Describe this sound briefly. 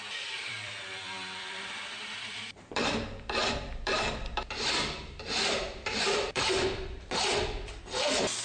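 An angle grinder with a cutting disc runs on a small aluminium plate, its pitch sinking.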